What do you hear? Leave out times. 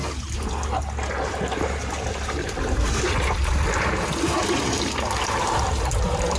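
Water trickling and splashing as elephants drink from a waterhole with their trunks, with a few short splashes standing out.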